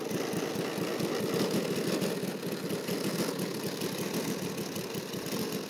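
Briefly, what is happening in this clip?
Saito FA-60R3 three-cylinder four-stroke radial glow engine running in a model Bearcat plane.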